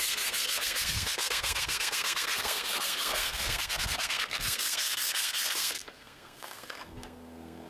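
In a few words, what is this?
cloth rubbing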